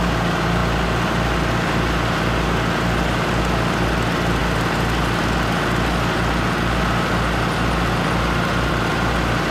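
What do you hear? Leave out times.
A 6.5-horsepower single-cylinder gas engine running steadily, driving a shaker-screen soil sifter, with a Kubota tractor's engine running close by as its loader comes in.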